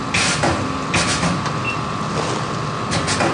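Lab room tone: a steady faint hum with a thin high whine, broken by a handful of soft clicks and knocks.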